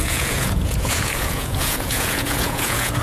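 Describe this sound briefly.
Paper napkin crinkling and rustling close to a clip-on microphone as it is wiped across the mouth, a quick run of crackles.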